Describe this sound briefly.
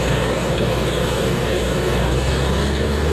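Truck-mounted borewell drilling rig running steadily under load: its engine and compressor drone, with a continuous rush of compressed air blowing wet cuttings out of the borehole.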